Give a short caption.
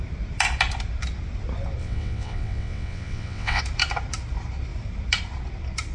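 Scattered clicks and light metal knocks as a CVT transmission filter and its bolts are handled and set onto the valve body.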